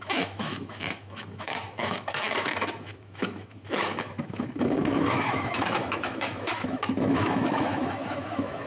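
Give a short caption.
Fingers rubbing and squeezing an inflated latex balloon, giving a dense run of squeaks and scrapes against the rubber.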